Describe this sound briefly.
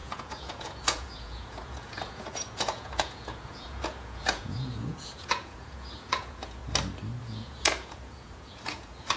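Irregular small clicks and taps of plastic parts and wire connectors being handled and fitted inside an opened Panasonic PT-AE700E projector.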